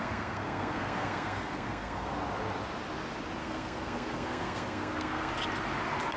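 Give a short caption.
Steady road traffic noise that swells and fades as vehicles pass.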